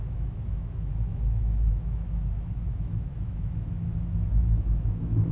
Metabolic Studio Sonic Division Archives:
Ambient Highway 395 traffic sounds as heard through cattle guard grate next to roadway. Recorded on H4N with shure VP64 microphone inside cattle guard piping structure
CAL Fire Southern Region, California, United States, August 2014